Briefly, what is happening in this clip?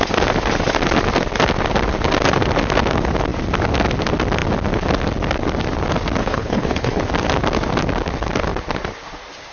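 Express train running at speed, heard from an open coach doorway: a steady rumble of wheels on track mixed with wind buffeting the microphone.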